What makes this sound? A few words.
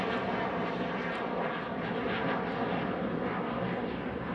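airliner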